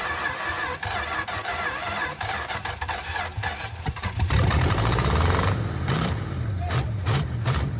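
A 1957 Plymouth Belvedere's long-dormant engine cranking on the starter, then catching about four seconds in and running unevenly and loudly on starting fluid fed to the carburettor. It will not run on the gasoline in the float bowl.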